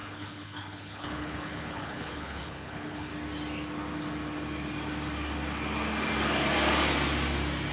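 A low rumble that starts suddenly about a second in, swells to its loudest about six seconds in with a rising hiss, then eases off.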